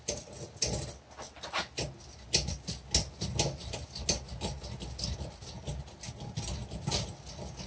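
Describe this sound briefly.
Hand deburring tool's blade scraping around the inside edge of a cut-down spark plug shell clamped in a vise, cutting a small chamfer into the bore's edge: a run of faint, irregular scrapes and ticks.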